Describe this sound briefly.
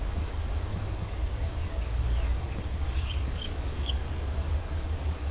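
Birds chirping in many short, high calls over a steady low rumble.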